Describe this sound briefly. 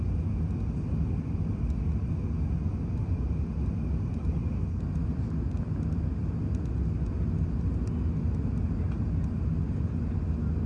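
Steady cabin roar of an Airbus A380 in its climb after takeoff, heard from a window seat over the wing: engine and airflow noise, mostly low.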